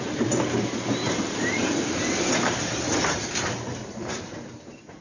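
Vintage double-deck electric tram, no. 399, running past on street track, with several sharp clicks from its wheels over the rail. The sound fades away as it moves off near the end.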